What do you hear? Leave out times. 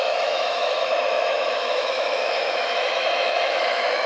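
Radio-controlled Volvo wheel loader's drive running with a steady whine while it tows a truck over a gravel heap.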